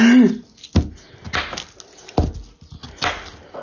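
A short laugh, then four separate knocks, each roughly a second apart: two dull thuds and two sharper clicks, from things being set down or struck while a zucchini is handled for cutting.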